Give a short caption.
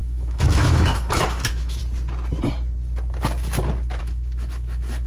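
A plastic wallpaper smoother and palms rubbing and scraping over abaca grasscloth wallpaper in short strokes, coming in clusters with pauses between, while wrinkles are worked out of a corner. A steady low hum runs underneath.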